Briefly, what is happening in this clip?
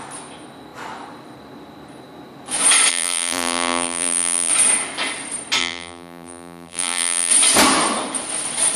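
Heavy steel lifting chains hung from a loaded barbell clanking and rattling against the platform as the bar is lowered and raised through stiff-legged deadlift reps.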